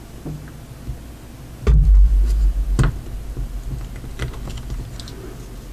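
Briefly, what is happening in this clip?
Small plastic clicks and handling noises as the halves of a headset cable's inline control housing are pressed together by hand.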